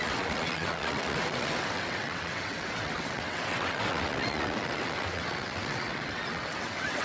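Ocean surf breaking and washing ashore, a steady rush that fades in at the start and swells gently a couple of times.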